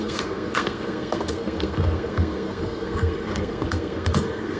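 A few faint, scattered taps and clicks: a StazOn ink pad dabbed onto a clear stamp, then the Stamparatus stamping platform's plastic plate closed and pressed down by hand. The clicks come mostly in the first second, with one sharper click near the end.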